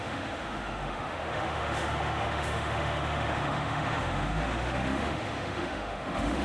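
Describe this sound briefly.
Detroit Diesel Series 60 12.7-litre inline-six turbo diesel of a Freightliner Columbia semi truck running, its engine pitch stepping up and down repeatedly.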